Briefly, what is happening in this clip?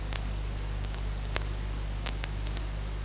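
Steady static hiss with a low hum underneath, broken by scattered sharp crackling clicks.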